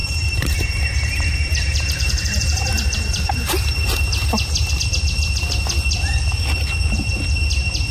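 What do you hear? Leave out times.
Evening insect chorus: steady high-pitched drones with recurring bursts of rapid pulsing trills, over a constant low rumble.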